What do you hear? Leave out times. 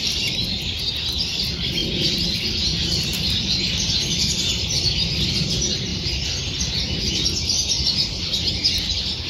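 Small birds chirping and singing in a continuous background chorus, with a low steady rumble underneath.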